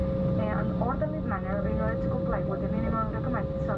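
A crew announcement over the cabin PA of an airliner taxiing after landing, heard over the steady drone of the cabin with a constant whine.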